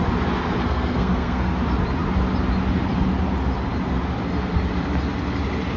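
Heavy diesel truck traffic on the road: a steady low engine drone with rumble.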